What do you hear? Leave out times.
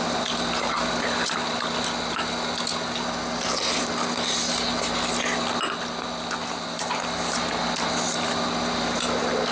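Crunching and chewing of crispy deep-fried chicharong bulaklak (pork mesentery), with many short sharp crackles as the fried pieces are bitten into and torn apart by hand.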